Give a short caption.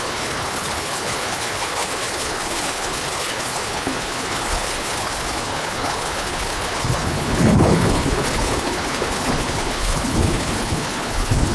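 Steady rain with low rumbles of thunder.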